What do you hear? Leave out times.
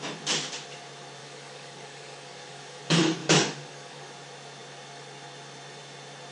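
Steady hum of the cooling fans of a powered-on Creality CR-10 3D printer, with scattered knocks and clatters of parts being handled on the table.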